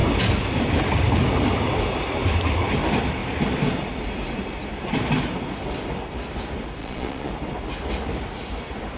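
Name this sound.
freight train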